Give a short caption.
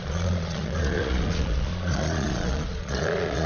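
Lada Niva engine revving up and down under load as the car pulls out of a muddy hole and drives off along the track.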